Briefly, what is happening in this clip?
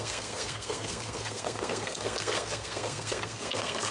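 Golden retriever puppies suckling from their mother, a busy run of small wet smacking and clicking sounds.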